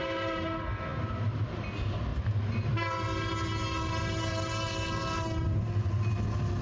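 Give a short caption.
Nathan K5H five-chime air horn on a CSX SD70 locomotive sounding a series of long blasts and a few shorter ones for a grade crossing, over the steady low drone of the diesel locomotives.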